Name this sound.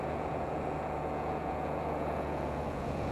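drone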